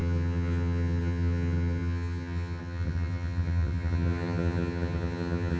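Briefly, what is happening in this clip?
Lada Niva engine running as the car drives over snow, heard from inside the cabin.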